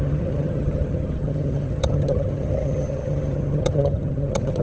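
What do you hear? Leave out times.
Steady rumble of wind on the microphone and road noise from a moving bicycle.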